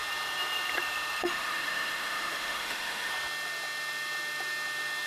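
A steady hum and hiss with a few faint steady tones, broken by one sharp click about a second in.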